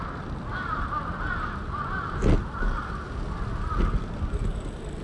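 Crows cawing in a rapid run of harsh calls over steady street background noise. A sharp knock about two seconds in, and a lighter one about three and a half seconds in.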